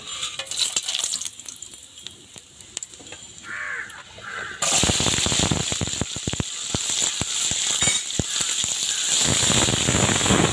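Hot oil sizzling in an aluminium pot, quietly with a few clinks at first as whole spices go in, then, about four and a half seconds in, suddenly loud and dense as sliced small onions and green chillies fry. A metal ladle clinks and scrapes against the pot as they are stirred.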